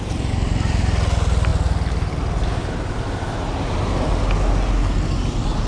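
Road traffic passing close on a wet street: a low rumble of cars going by that swells about half a second in and again near the end.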